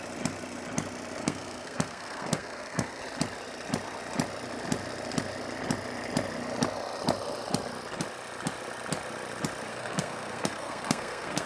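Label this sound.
model engine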